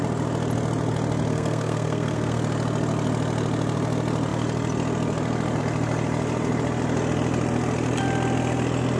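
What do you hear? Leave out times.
Tractor engine running steadily as it pulls a disc plough, which is cutting and turning the soil; an even, unbroken drone.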